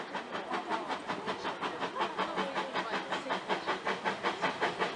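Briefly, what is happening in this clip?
Exhaust beats of the two-cylinder GWR 5101 Class 'Large Prairie' tank engine working steam as it approaches.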